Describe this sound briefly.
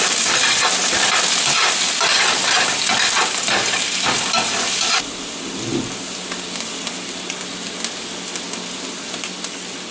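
Sliced carrots, parsnips and garlic sizzling in a metal frying pan while metal tongs stir and scrape them against the pan.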